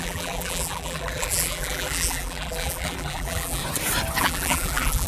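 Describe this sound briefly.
A dog panting, with short faint whimpers now and then.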